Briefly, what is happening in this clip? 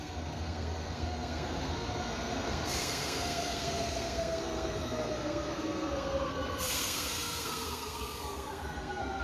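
Rome Metro Line B train slowing to a stop: a steady rumble, with a whine that falls slowly in pitch as it brakes.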